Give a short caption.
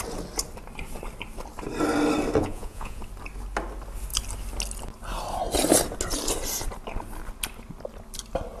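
Close-miked mouth sounds of someone eating rice-cake dumpling soup with rice and green onion kimchi: chewing and wet smacking, with many sharp clicks and a few louder stretches.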